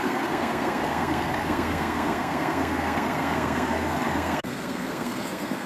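Steady rush of a river running over rocks and small rapids, cutting off abruptly about four seconds in to a quieter steady background.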